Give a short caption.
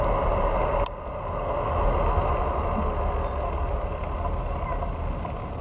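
Steady road and wind noise of a ride along a city street, with a low rumble and a constant hum.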